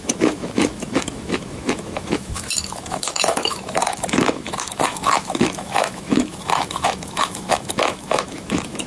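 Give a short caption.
Dry clay being bitten and chewed.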